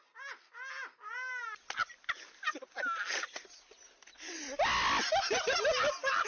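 A high-pitched voice wailing and whimpering in a string of short rising-and-falling cries, then several voices laughing and calling, with a loud outburst about four and a half seconds in.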